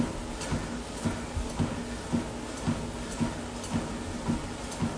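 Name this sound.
exercise machine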